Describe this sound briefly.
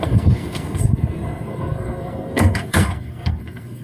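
Clicks and knocks of a door being handled.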